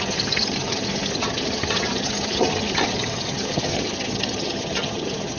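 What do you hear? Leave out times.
Parmesan-crusted speckled trout fillets sizzling as they fry in a skillet.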